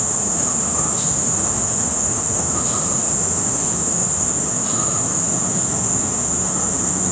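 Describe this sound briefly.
Steady, unbroken high-pitched drone of a late-summer insect chorus in hardwood woods.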